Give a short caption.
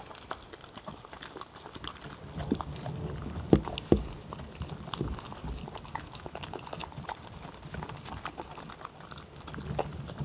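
Two dogs eating chopped chicken breast and vegetables from wooden bowls: continuous wet chewing and licking with many small clicks, and now and then a sharper knock of muzzle or teeth against a bowl.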